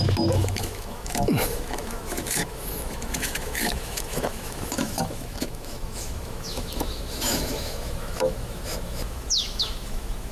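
Hand chisel paring shavings from a notch in a timber beam, then a scatter of clicks and knocks as a combination square, a steel rule and the chisel are set on the wood. A steady low buzz runs underneath.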